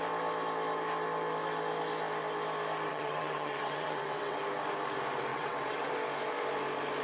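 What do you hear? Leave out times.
Darley STH-10A three-phase outdoor warning siren winding down, its tone sinking slowly in pitch and fading gradually.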